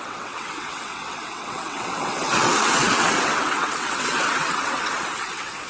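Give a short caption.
Gentle ocean waves breaking and washing up a beach.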